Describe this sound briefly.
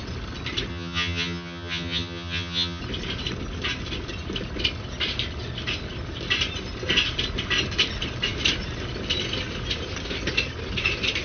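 Clicks from the ratcheting, toothed hinge joints of a plastic Duplo excavator arm as it is snapped on and swung.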